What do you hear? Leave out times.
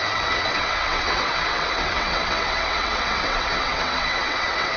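DongCheng DZZ190 electric core drill starting up and running steadily under load as its core bit cuts into a concrete ceiling: a loud, even motor noise with a high whine.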